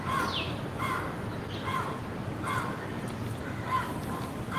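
A crow cawing, short harsh calls repeated about once a second, faint over steady outdoor background noise.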